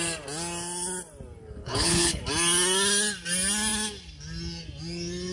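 Losi 5ive-T 1/5-scale RC truck's small two-stroke gasoline engine revving hard, its pitch rising and falling several times as the throttle is blipped and the truck is driven across grass.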